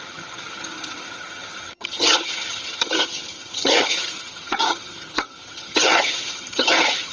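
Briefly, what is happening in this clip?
Rice being stir-fried in a large metal wok. A faint steady sizzle comes first.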